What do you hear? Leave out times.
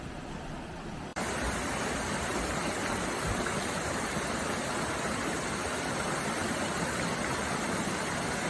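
Rushing water of a cascading stream and waterfall, a steady, even rush of falling water.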